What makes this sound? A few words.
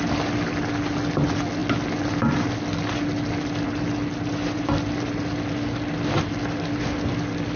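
simmering sauce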